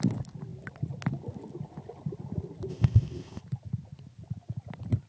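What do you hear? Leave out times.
Underwater recording from a camera in its housing: a muffled low rumble of water moving and bubbling around the camera.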